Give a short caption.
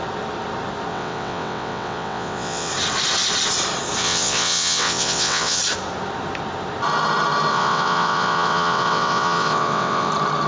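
Lagun milling machine spindle running with a steady whine.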